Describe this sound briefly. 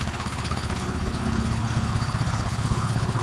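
Tractor engine pulling a ridger through a field, heard from the driver's seat.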